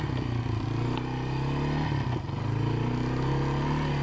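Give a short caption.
Honda FourTrax ATV engine running under way, its pitch rising and falling repeatedly as the throttle is worked along a rough trail.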